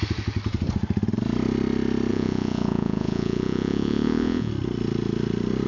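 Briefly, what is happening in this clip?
Hero Xpulse 200 4V motorcycle's single-cylinder engine running loud and steady through a modified free-flow exhaust.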